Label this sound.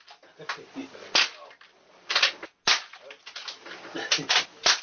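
air rifle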